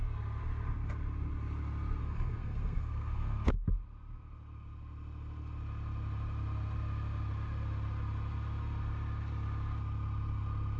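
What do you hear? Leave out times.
ATV engine idling steadily.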